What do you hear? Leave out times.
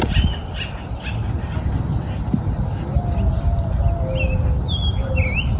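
Small birds chirping again and again in short calls that sweep up and down, over a low rumble.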